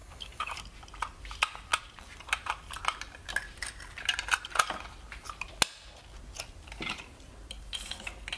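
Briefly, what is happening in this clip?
Hard plastic LEGO DUPLO pieces clicking and clattering irregularly as hands handle and fit together the Chug truck toy.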